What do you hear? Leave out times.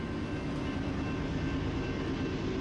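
Loud, steady rumble and rail noise of a train running on the tracks by a road grade crossing.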